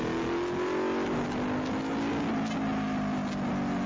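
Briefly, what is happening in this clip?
Motorcycle engine and exhaust heard from on board while riding, its revs climbing and dropping several times with the throttle, over steady rushing noise.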